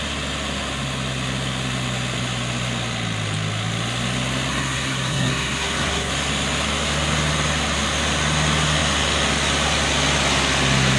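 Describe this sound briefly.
Yanmar EF494 tractor's diesel engine running steadily as it tills a flooded rice paddy, growing louder as it comes closer.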